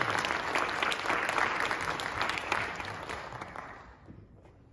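Audience applause, many people clapping, which dies away about four seconds in.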